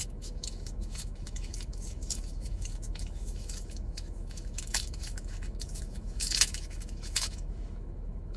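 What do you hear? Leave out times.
Steady low hum inside a car cabin.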